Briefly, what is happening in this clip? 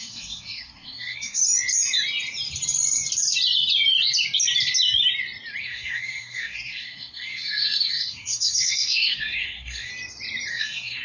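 Common nightingale singing.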